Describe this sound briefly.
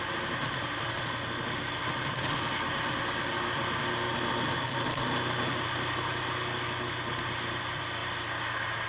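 Motorcycle engine running steadily while riding at road speed, heard from the bike itself, with a steady low hum and road noise.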